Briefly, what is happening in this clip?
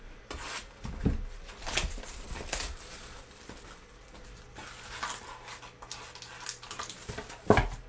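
A trading-card hobby box being torn open and its foil card packs crinkling as they are pulled out and stacked, with two sharp knocks.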